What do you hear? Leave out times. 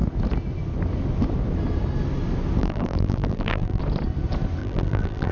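Wind buffeting the microphone on a motorboat running at speed, a heavy continuous rumble with irregular gusts, over the rush of water from the boat's wake.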